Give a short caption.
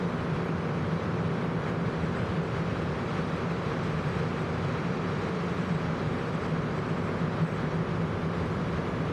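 Montreal Metro rubber-tyred train running through the tunnel, heard from inside the car: a steady, loud rumble with a constant hum that holds at an even level.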